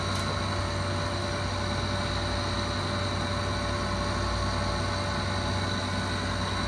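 Window-type air conditioner running: a steady hum with a faint even hiss.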